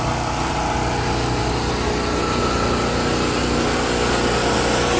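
A motor engine running steadily, growing gradually louder.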